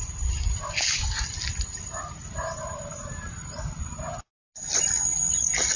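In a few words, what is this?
insects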